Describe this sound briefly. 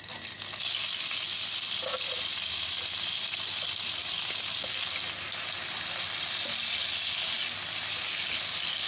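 Food sizzling in hot oil in a pan.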